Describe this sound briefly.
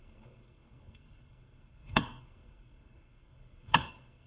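Kitchen knife slicing a peeled potato on a wooden cutting board.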